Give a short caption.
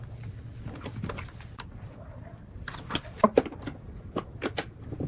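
A metal wrench clicking and clinking against the axle nuts as wheels are tightened onto a wooden board. The light clicks are scattered and irregular, over a faint steady hum.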